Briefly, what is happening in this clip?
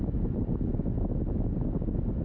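Steady low rumble of a car on the move: road and wind noise, with no distinct engine note or other events.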